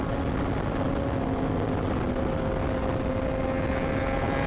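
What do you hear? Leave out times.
Aprilia RS660's parallel-twin engine running at steady cruising revs under heavy wind rush.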